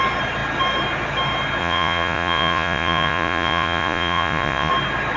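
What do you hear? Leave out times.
XCMG XLC250 crawler crane's warning beeper sounding in fast, evenly repeating beeps as the crane works and slews, over the steady running of its diesel engine and hydraulics.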